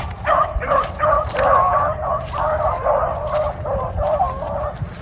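A pack of beagles baying together in full cry, many overlapping voices, running a rabbit's track; the cry breaks off near the end.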